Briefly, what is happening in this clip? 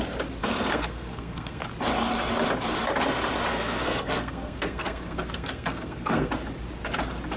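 Canon PRO-300 inkjet printer starting a print job.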